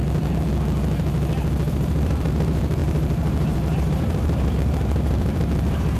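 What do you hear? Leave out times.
Hot-rod V8 running loud through open, unmuffled headers, its pitch shifting a few times early on, with clusters of sharp pops as it backfires and spits fire out of the carburetor.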